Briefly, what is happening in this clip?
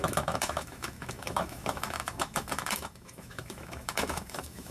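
Clear plastic blister packaging clicking and crackling under the fingers while twist ties holding action figures are picked at and untwisted: quick irregular light clicks, with a few sharper snaps.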